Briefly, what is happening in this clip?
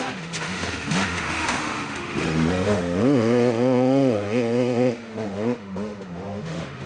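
Vintage dirt bike engines revving as the bikes pass one after another, their pitch rising and falling with the throttle and gear changes.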